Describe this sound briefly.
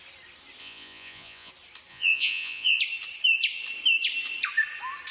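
Nightingale singing.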